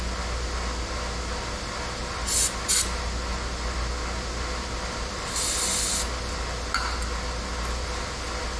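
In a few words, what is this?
small engine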